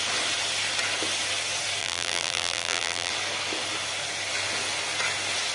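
Potato and onion slices frying in oil in a pressure cooker, a steady sizzle, with a spoon stirring them around the pot.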